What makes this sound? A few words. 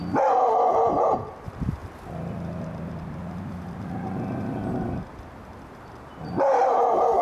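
dog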